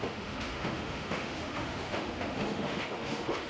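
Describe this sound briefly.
Freight train of tank wagons rolling past close by.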